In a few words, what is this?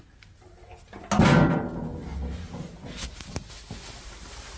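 bandsaw cabinet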